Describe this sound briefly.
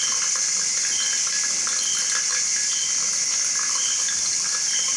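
Thin stream of hot water poured from a gooseneck kettle onto wet coffee grounds in a V60 dripper: a steady soft trickle as the coffee brews.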